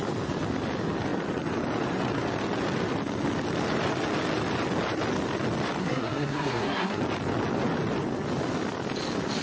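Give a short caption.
Kawasaki Ninja 400's parallel-twin engine running hard at speed, largely buried under wind rushing over the microphone; its pitch rises slowly a few times as it pulls.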